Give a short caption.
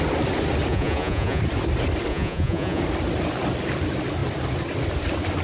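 Wind buffeting the microphone with a steady rumble and rush, along with faint rustling of grass and leaves from footsteps.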